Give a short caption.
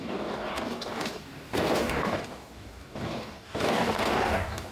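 Mountain bikes ridden fast on loose dirt trails: tyres rolling and skidding through soil in repeated rushing surges.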